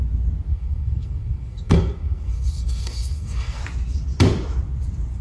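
Tarot cards being laid down onto a table: two short taps about two and a half seconds apart, over quiet room tone.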